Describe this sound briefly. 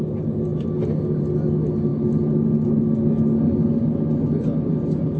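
Cabin sound of an Airbus A321neo taxiing, its Pratt & Whitney geared turbofan engines running at taxi power.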